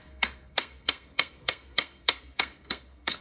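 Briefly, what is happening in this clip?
Hammer driving nails into a timber door frame.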